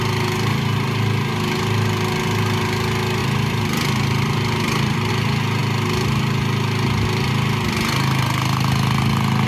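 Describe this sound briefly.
Small 420cc single-cylinder gasoline engine of a mini excavator running steadily while the hydraulics work the boom and arm.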